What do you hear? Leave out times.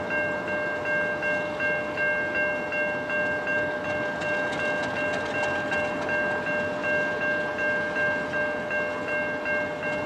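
Diesel locomotive standing with its engine running, a steady high whine over a mild regular pulsing.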